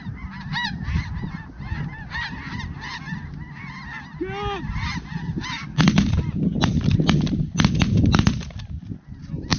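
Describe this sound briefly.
Snow geese calling, a dense, continuous chorus of high honks. Two volleys of shotgun blasts cut through it.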